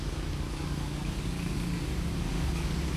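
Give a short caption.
Motorcycle engine running steadily, with a constant hiss over it.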